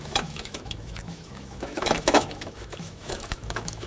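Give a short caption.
Scattered light clicks and taps of plastic wiring-harness connectors and clips being worked loose by hand, over a low steady hum.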